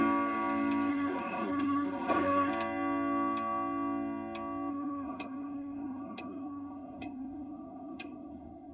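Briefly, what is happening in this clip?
Grandfather clock striking the hour on its chime rods.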